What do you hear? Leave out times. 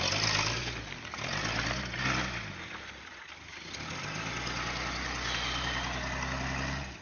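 Off-road pickup truck's engine revving under load as it climbs a steep slope, its pitch rising and falling several times.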